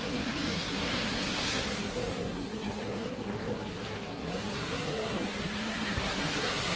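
Small waves washing onto a sandy beach, swelling twice, with wind buffeting the microphone and a boat engine humming steadily underneath.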